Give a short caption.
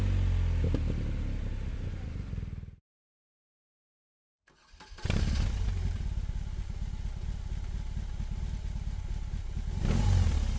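A BMW R 1250 R boxer twin with an HP Sports silencer.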